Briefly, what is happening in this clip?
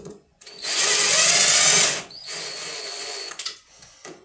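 Cordless drill/driver driving screws into a metal switch box.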